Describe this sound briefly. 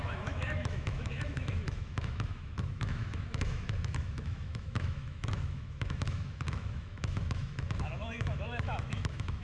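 A basketball dribbled hard and fast on a hardwood gym floor, a quick continuous run of bounces, with voices in the background.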